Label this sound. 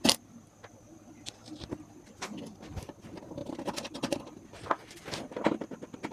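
cable connectors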